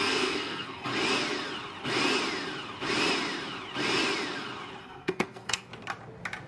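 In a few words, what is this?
food processor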